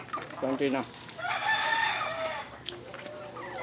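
A rooster crowing once: a single drawn-out call of about two seconds that starts over a second in and trails off lower near the end.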